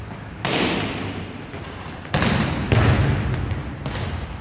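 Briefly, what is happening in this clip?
Volleyball drill.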